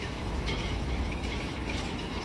Soundscapes > Other
A windy day rocking small yachts in the marina causing masts and rigging to clang. Recorded on zoom h2n,